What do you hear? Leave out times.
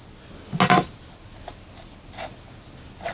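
Several sharp metallic clicks and clinks, spread irregularly with quiet between them, from a hand tool and small bolts as the bolts are undone and taken out of a motorcycle's front sprocket cover.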